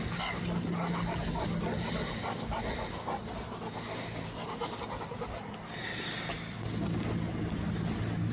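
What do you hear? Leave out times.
A Cane Corso panting with its mouth open, in quick rhythmic breaths.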